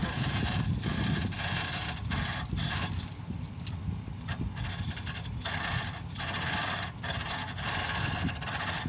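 Pickup truck engine running at a low rumble as it slowly pulls a travel trailer through snow, with irregular scraping noises over it.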